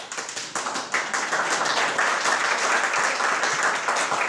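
Audience applauding, many hands clapping, swelling about half a second in and holding strong.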